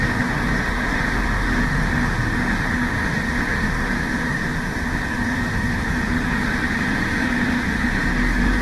Soundscapes > Nature
Dendrophone is a site-specific sound installation by Peter Batchelor located in Alice Holt Forest, Surrey, UK, that transforms local environmental data into immersive sound textures. These recordings are made directly from the installation’s multichannel output and capture both its generative soundscape and the ambient natural environment. The sounds respond in real-time to three key ecological variables: • Humidity – represented sonically by dry, crackling textures or damp, flowing ones depending on forest moisture levels. • Sunlight energy – conveyed through shifting hissing sounds, juddery when photosynthetic activity is high, smoother when it's low. • Carbon dioxide levels – expressed through breathing-like sounds: long and steady when uptake is high, shorter and erratic when it's reduced. The installation runs on a DIY multichannel system based on Raspberry Pi Zero microcomputers and low-energy amplifiers.
alice-holt-forest, artistic-intervention, data-to-sound, Dendrophone, field-recording, modified-soundscape, natural-soundscape, nature, phenological-recording, raspberry-pi, sound-installation, soundscape, weather-data